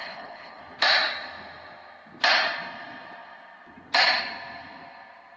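A bell-like struck note sounded four times at slow, uneven intervals, each strike sharp at the start and ringing away over a second or so.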